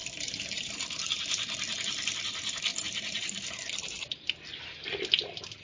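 Manual toothbrush scrubbing back and forth against teeth with a fast, scratchy bristle sound. The scrubbing stops about four seconds in, and a few short wet sounds of rinsing the mouth with cupped water follow near the end.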